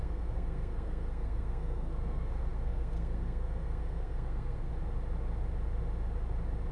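Steady low background rumble with an even hiss, unchanging throughout.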